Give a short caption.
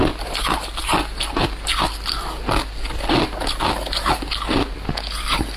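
Freezer frost ice being bitten and chewed close to a lapel mic.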